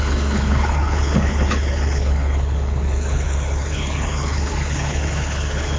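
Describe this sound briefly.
Diesel engines of a crawler excavator and a bulldozer running at close range, a steady, heavy low drone with no marked revving or knocks.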